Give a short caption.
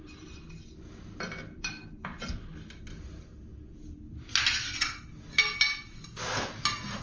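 Ceramic subway tiles clinking and tapping against each other as they are picked up and set into adhesive on the wall, in irregular clicks with a few busier clusters, over a steady low background rumble.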